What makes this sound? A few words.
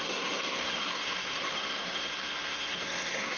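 drill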